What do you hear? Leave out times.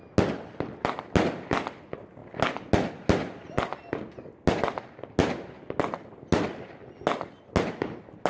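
Fireworks going off.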